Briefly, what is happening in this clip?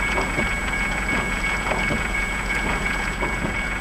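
Steady rain pattering on a stopped car with its engine idling, with a faint steady high-pitched whine running through it.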